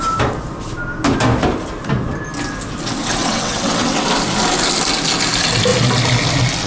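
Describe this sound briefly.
Kitchen tap running into a steel sink and metal pot.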